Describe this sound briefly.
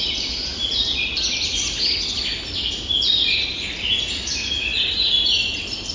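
A chorus of many birds chirping and trilling over one another, short high calls overlapping without a break, above a steady low rumble.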